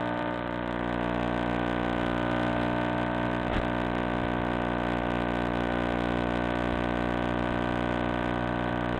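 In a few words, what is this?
electrical buzz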